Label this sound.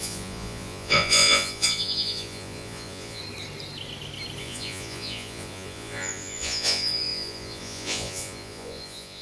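utensil clink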